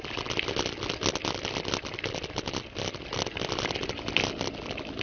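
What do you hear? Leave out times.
Ride noise from a road bike under way: a constant crackle of small clicks and rattles over a rushing haze, from tyres on a rough surface and the frame.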